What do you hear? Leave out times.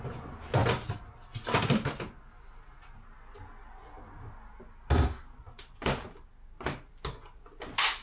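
Kitchen cabinet doors opening and shutting and a plastic container and other items being handled and set down: a string of separate sharp knocks and clicks.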